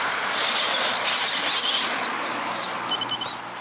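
Radio-controlled rock crawler working on a boulder: a steady whir from its small electric motor and gears, with a louder rush of scraping and clattering from about half a second to two seconds in as it comes back down off the rock, then lighter ticks and squeaks.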